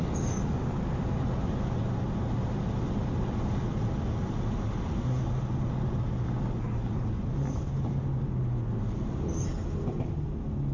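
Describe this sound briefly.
Hyundai Veloster N's turbocharged 2.0-litre four-cylinder accelerating hard, its pitch rising through several pulls and dropping back at each shift or lift, heard from inside the cabin. Between pulls the HKS SSQV4 pull-type blow-off valve vents several brief, high-pitched purges.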